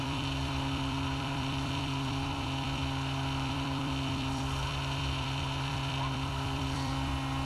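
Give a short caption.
Electric motor and propeller of an E-flite Apprentice S 15e RC plane running in flight, a steady whine that holds one pitch throughout, heard from a GoPro on the airframe with wind rushing over the microphone.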